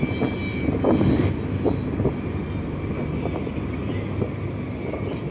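Steady low engine rumble of a high-speed passenger ferry waiting to leave port.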